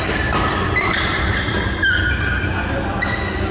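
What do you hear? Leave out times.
Badminton rallies in a large echoing hall: repeated sharp racket strikes on the shuttlecock, irregularly spaced, with players' voices calling out over a steady low hum.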